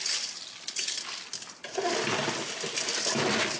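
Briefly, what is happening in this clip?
Crunching and rustling knocks of napa cabbage being handled at a stainless kitchen sink.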